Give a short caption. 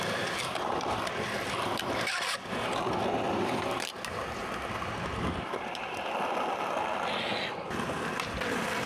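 Skateboard wheels rolling over asphalt, a steady rough rumble throughout, broken by a few sharp knocks.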